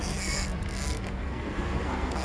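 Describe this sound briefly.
Shimano Stradic 5000 spinning reel cranked in several short bursts, its gears and braided line whirring as a jig is worked back in. Steady wind on the microphone underneath.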